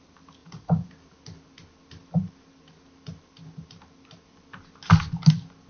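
Scattered clicks of a computer mouse and keyboard, with a quick run of louder clicks near the end, over a faint steady hum.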